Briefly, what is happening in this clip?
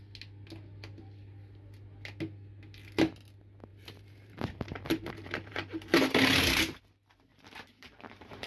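Phone handling noise.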